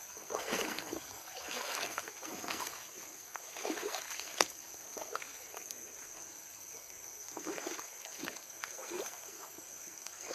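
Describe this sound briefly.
Shallow jungle stream flowing steadily over rocks.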